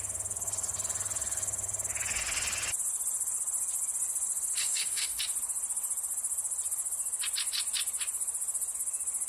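Steady high-pitched chirring of insects, a dense, fast pulsing, with two short runs of quick ticks about four and a half and seven and a half seconds in.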